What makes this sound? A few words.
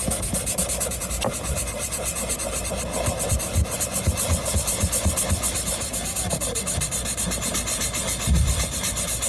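marker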